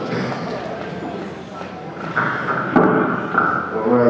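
Scattered clapping from a congregation, thinning out and dying away, with some voices. A single sharp knock comes about three seconds in.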